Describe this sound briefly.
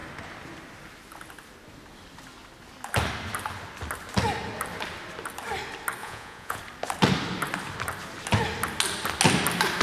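Table tennis rallies: the ball clicking off the bats and the table in quick alternating strokes, in a large sports hall.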